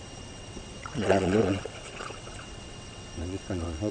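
A man's voice saying a few indistinct words twice, once about a second in and again near the end, over near silence.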